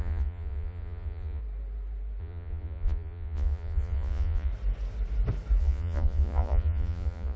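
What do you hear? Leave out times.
Deck ambience of a car ferry under way.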